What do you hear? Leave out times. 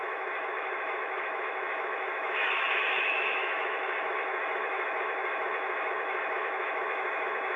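QSI Quantum sound decoder in an HO scale Atlas Fairbanks-Morse Trainmaster locomotive, playing a diesel engine idling through the model's small onboard speaker.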